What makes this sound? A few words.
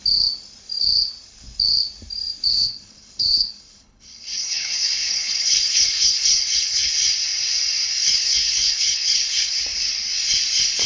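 cricket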